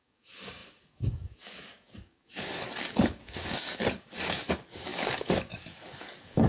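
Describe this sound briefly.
Hands squeezing and pressing slime in a glass bowl.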